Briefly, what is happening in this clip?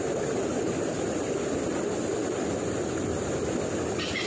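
Forest stream water flowing steadily under a constant high-pitched drone.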